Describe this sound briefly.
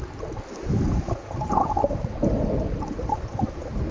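Water rumbling and gurgling as heard through a GoPro's underwater housing: a muffled, uneven low rumble that keeps surging and easing as choppy waves push the camera around.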